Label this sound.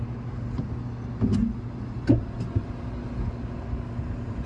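machine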